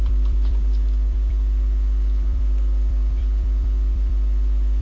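Steady low electrical mains hum on the recording, with a few faint computer keyboard key clicks in the first second and one more a little after the middle.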